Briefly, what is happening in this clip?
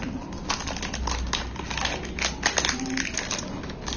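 Plastic packaging crinkling and crackling irregularly in the hands as a pack of Fevikwik superglue is opened.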